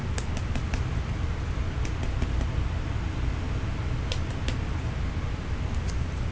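Steady low room hum, like a fan or air conditioner running, with scattered faint light clicks and ticks on top.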